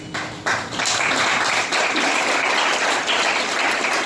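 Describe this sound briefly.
Audience applauding.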